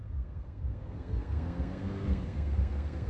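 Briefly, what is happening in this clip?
A motor vehicle driving past.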